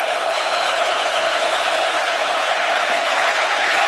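Large football stadium crowd cheering, a steady wash of noise that holds at one level throughout.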